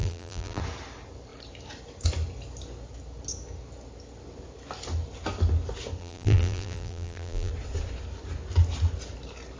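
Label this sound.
pressure cooker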